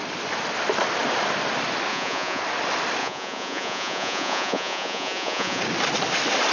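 Small surf washing up the shore, with wind buffeting the microphone. Bare feet splash through the shallow wash.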